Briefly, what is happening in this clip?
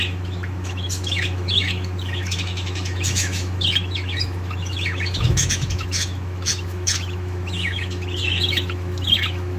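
Budgerigar hen and chicks chirping in the nest pot.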